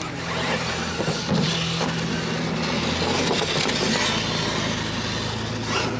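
Several Losi LMT radio-controlled monster trucks racing over dirt: electric motors whining and tyres scrabbling, with a few sharp knocks about one and a half seconds in.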